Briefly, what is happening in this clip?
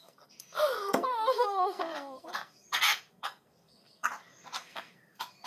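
African grey parrot squawking over and over while restrained in a towel.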